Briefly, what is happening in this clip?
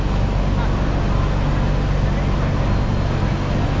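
Steady low hum of a BTS Skytrain car standing at a station with its doors open, with platform bustle and a few faint passing voices.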